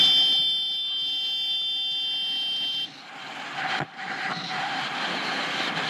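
A vehicle horn sounds one long steady blast of about three seconds, loudest as it starts. It gives way to a noisy rush of wind and traffic from a motorcycle riding in freeway traffic.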